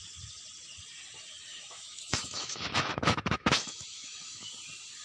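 A faint steady hiss, with a burst of rustling, scratching clicks starting about two seconds in and lasting about a second and a half.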